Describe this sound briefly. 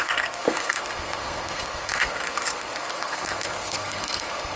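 Irregular small clicks and ticks of a screwdriver working small screws at the wire terminals of a vacuum cleaner's plastic cable-reel base, with fingers handling the screws and wire.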